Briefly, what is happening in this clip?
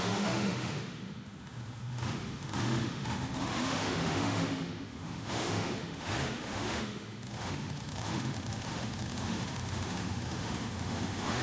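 Monster truck engine revving hard and unevenly.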